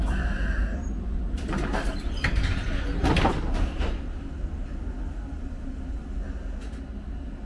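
Public transport vehicle with a steady low rumble, broken by a burst of hissing and clattering from about one and a half to four seconds in, after which it settles quieter.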